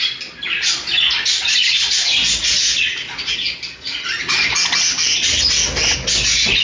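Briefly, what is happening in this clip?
A cage of budgerigars chattering and chirping continuously, many birds at once.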